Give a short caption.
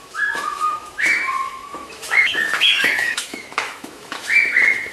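A person whistling a short tune in clear held notes, mostly in pairs where a higher note steps down to a lower one.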